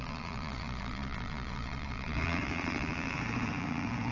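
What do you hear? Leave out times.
Ford F-250's 7.3-litre Power Stroke turbo-diesel V8 running.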